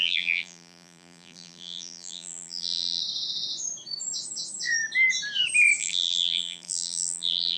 Soundscapes > Nature
An recording from RSPB Langford Lowfields. Edited using RX11.